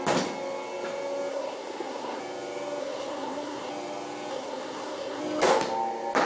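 A baseball striking hard surfaces during ground-ball fielding: four sharp knocks, one just under half a second in and three close together in the last two seconds, the first of those the loudest. Under them runs a steady hum of several tones.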